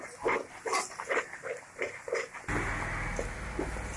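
Spatula scraping and stirring thick masala paste in a kadhai as it fries, in short repeated strokes two or three a second. About two-thirds of the way in, a steady low hiss sets in.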